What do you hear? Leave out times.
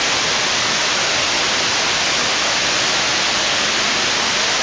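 Man-made rock waterfalls: a steady, even rush of falling water with no change in level.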